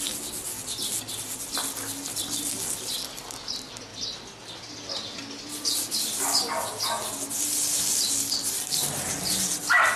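Paste wax sizzling and crackling as it is rubbed onto hot forged iron, hot enough that the wax smokes off. A short, louder pitched burst breaks in near the end.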